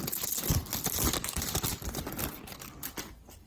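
Foil Yu-Gi-Oh! booster pack wrapper crinkling and tearing as it is opened by hand. The crackle is dense at first and dies down about one and a half seconds in.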